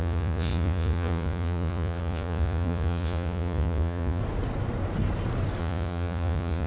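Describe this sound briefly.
Fishing boat's engine running with a steady low hum, under wind buffeting the microphone and sea washing past the hull.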